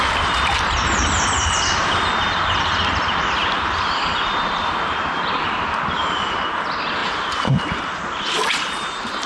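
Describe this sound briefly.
Birds singing and calling with many short, repeated high notes over the steady rush of a stream.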